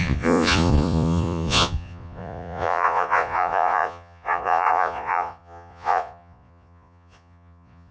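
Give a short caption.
Dogs growling and barking in several short bursts while playing.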